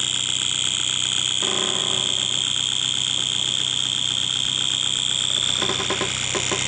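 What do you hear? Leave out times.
Home-built reed switch pulse motor running on six volts.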